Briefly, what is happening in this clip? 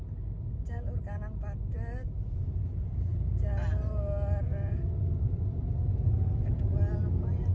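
Steady low rumble of a car on the move, heard inside the cabin, with voices talking now and then over it.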